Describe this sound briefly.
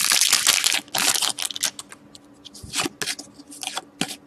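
Scissors cutting open a foil trading-card pack.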